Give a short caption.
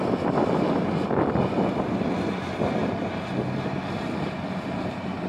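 Heavy diesel earth-moving machines running together: CAT D777 dump truck, CAT D9 bulldozer and CAT 16H motor grader.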